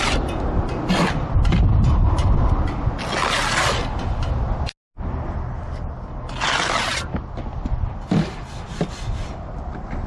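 Steel brick trowel spreading wet mortar along the tops of concrete blocks: a few long scraping swishes a couple of seconds apart, over a low rumble. The sound cuts out completely for a moment about halfway through.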